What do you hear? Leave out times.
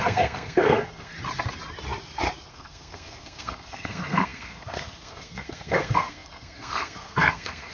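A Rottweiler and a puppy play-fighting: short, irregular bursts of growling with an occasional bark, quieter stretches between.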